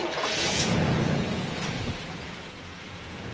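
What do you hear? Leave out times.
Police patrol car: two doors slammed shut in quick succession.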